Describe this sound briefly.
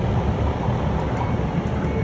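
A desktop laser engraver running while it cuts.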